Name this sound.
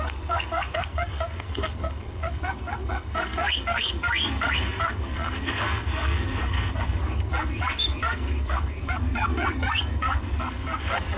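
small animal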